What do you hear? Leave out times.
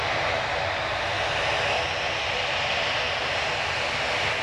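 Boeing 737-800's CFM56-7B turbofan engines running steadily at low taxi power as the airliner rolls slowly toward the listener.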